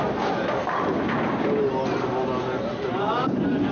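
Bowling alley ambience: overlapping background voices with scattered knocks.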